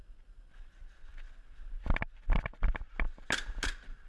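A quick run of knocks and clicks starting about two seconds in, then two sharp cracks near the end, about a third of a second apart: shots from an airsoft pistol.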